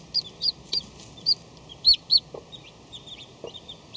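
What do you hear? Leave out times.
Newly hatching chick peeping.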